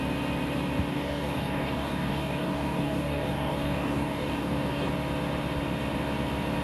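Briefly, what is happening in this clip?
Kubota excavator's diesel engine running steadily.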